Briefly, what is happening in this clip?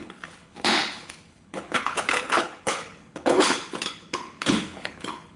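Vintage tin toy car slowly crushed under the weight of heavy combat boots: irregular crackles, creaks and sharp pops of buckling sheet tin.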